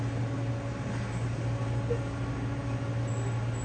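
Steady low hum of shop refrigeration equipment, cutting off abruptly just before the end.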